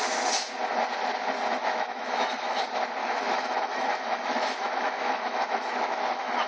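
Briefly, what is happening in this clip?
Mobile truck-loading belt conveyor running steadily as it carries jute bags up its incline: a continuous mechanical running noise with a steady hum.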